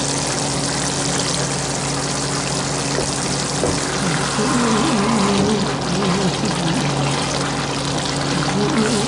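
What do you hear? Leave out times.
A pot of sweet potato leaves in sauce simmering and bubbling, stirred with a wooden spoon that gives small scattered knocks against the pot, over a steady low hum.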